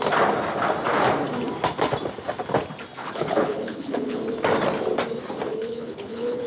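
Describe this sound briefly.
Domestic pigeons cooing in the loft, a low repeated murmur. Scattered knocks and taps as cardboard pigeon shipping boxes are stacked and handled.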